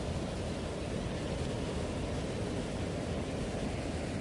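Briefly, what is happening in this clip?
River water rushing over a low weir and rocky shallows, a steady, unbroken rush of white water.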